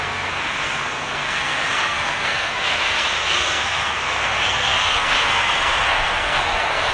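Airbus A350-900's Rolls-Royce Trent XWB turbofan engines at high power as the airliner accelerates away on its takeoff roll. A steady rushing jet noise that grows slightly louder.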